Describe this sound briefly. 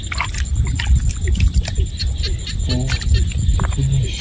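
Hands moving through shallow muddy water, with small splashes and sloshing and scattered light clicks and taps, over a steady low rumble.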